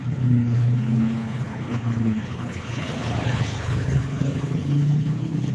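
Motor vehicle engine running, its low drone shifting slightly in pitch, with a rush of broader noise about three to four seconds in, as of traffic passing.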